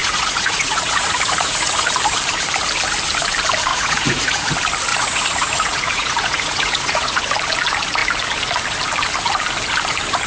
種瓜坑溪, 埔里鎮成功里, Nantou County - small stream
Brook, small stream, Sound of water
Zoom H2n MS+XY+Spatial audio